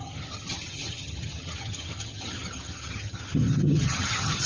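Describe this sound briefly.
A hand in a thin plastic glove tossing marinated raw chicken wings with flour in a steel bowl: irregular wet squelching and plastic crinkling, with soft knocks and thuds.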